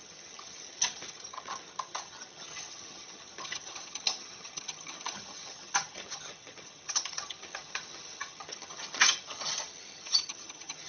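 Scattered small clicks and light taps of handled metal parts: screws and the sheet-metal motherboard shield being handled and worked loose.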